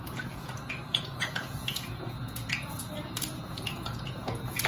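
Hands squeezing and rolling a soft, moist mashed-cassava vada mixture into balls, making scattered small sticky squishes and clicks over a steady low hum.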